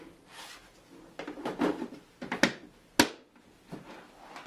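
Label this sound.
handled containers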